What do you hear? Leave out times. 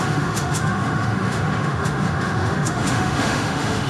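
A steady mechanical drone with a constant multi-tone hum and low rumble, with many light metallic clicks and clinks of cast lead-alloy battery grids being handled and stacked.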